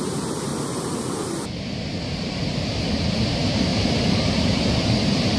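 Steady rush of a broad waterfall spilling over a dam wall, growing louder toward the end; the sound changes abruptly about one and a half seconds in.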